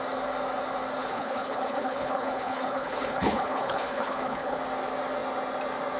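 Steady workshop machinery hum with a fixed low tone. About three seconds in comes one sharp metallic click and a few lighter ticks, as the dial test indicator is set against the cylinder block.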